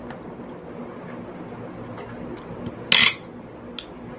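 Tableware clinking: a few faint taps of a utensil on dishes, then one short, loud clatter of a utensil against a plate or bowl about three seconds in.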